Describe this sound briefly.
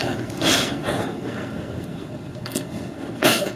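A man's quiet breaths.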